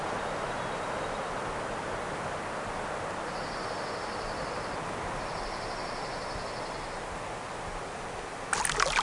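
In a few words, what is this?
stream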